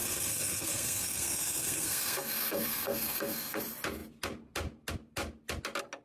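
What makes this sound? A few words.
cutting torch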